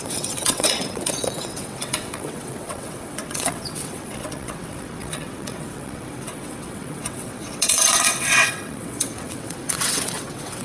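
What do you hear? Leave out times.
Steel hex keys (Allen keys) and small screws clinking and jingling together in the hand.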